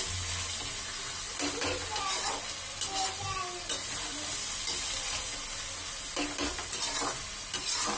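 A vegetable sabzi of peas and tomatoes frying in oil with a steady sizzle while it is stirred in the pan, the stirring utensil scraping and knocking against the pan several times.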